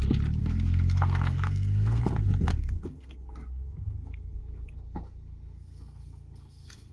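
Footsteps crunching on dry dirt and gravel over a loud low rumble for about three seconds, then the rumble drops suddenly to a quieter steady low hum with a few single clicks, one of them from the car's rear door.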